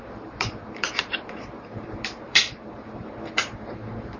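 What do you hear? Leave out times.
A small hand tool clicking and tapping against the wooden planks and clamps of a model ship hull being planked. The sharp ticks come at uneven intervals.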